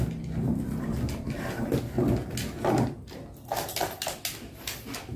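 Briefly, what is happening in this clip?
Irregular light clicks and knocks of plastic being handled as a four-blade folding LED bulb is unscrewed from its ceiling socket.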